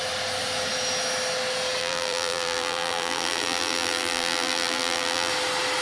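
Radio-controlled scale MD 600N helicopter flying low, a steady high whine from its motor and rotor drive holding one constant tone, growing a little louder as it comes closer.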